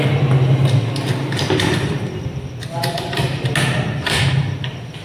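Small irregular clicks and taps of a screwdriver working a screw terminal on a switch board, fastening a wire, with a few louder clicks near the end.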